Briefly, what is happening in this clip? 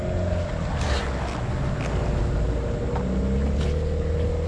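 Outboard motor of a small aluminium boat running steadily at cruising speed, with the wash of the hull through the water.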